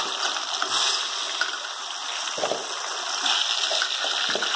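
Sweet potato chunks deep-frying in hot oil in an aluminium pot: a steady, loud sizzling and bubbling. Twice, a dull knock cuts through it, about two and a half and four and a half seconds in.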